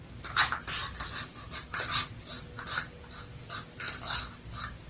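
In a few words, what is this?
stick scraping cup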